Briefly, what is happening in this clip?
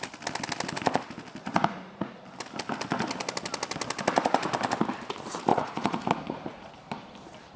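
Paintball markers firing in rapid strings of shots, several bursts with short lulls between, mixed with players shouting.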